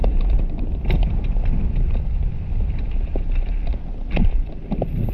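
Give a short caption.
Mountain bike riding down a dirt and gravel trail, heard from a helmet-mounted camera: a steady low rumble of wind and tyres on the trail.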